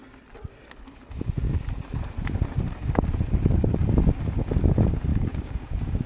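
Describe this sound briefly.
Mountain bike descending a dirt trail at speed: wind rushing over the microphone and tyres rolling over the dirt, with frequent knocks and rattles from the bike over bumps.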